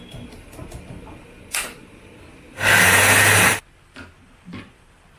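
Electric mixer grinder run in one short pulse of about a second, about three seconds in, starting and stopping abruptly. A brief sharp sound comes shortly before it, and a few light knocks after.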